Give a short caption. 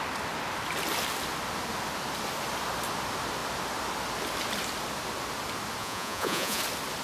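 Steady lakeside outdoor noise with a rustling, water-like hiss, broken by a few short sharp sounds.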